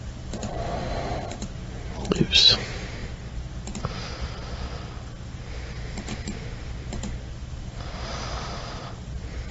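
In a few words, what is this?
clicks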